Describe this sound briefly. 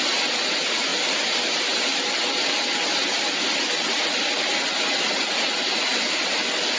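CPP three-layer co-extrusion cast film line running: a steady, loud machine noise full of hiss.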